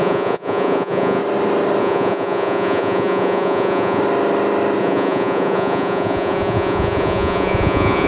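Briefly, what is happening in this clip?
Fire-service ambulance's engine running steadily, with a few scattered knocks and clicks.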